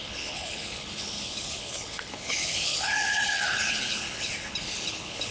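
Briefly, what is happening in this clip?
Many small birds chirping and calling in woodland, a continuous high chorus.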